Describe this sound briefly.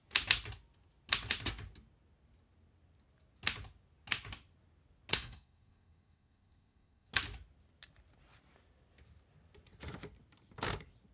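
Antique Remington manual typewriter being typed one key at a time.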